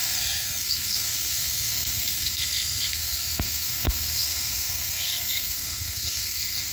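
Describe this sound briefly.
Steady outdoor rural background hiss with faint scattered bird chirps.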